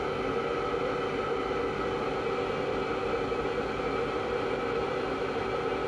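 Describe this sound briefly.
Compressed-air aeroponic misting system running continuously: a steady hiss with a constant hum of several even tones, without change or pause.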